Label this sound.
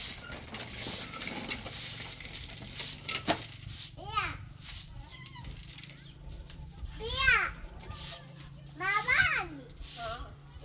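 broom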